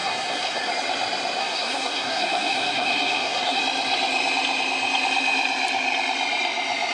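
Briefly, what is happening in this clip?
Radio-controlled scale model trucks running, their onboard sound modules playing a steady diesel engine sound.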